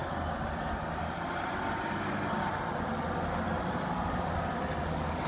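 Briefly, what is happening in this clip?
VW Amarok's 3.0-litre V6 turbo-diesel running steadily at low revs as the ute crawls up a steep rocky hill climb. It grows louder as it approaches.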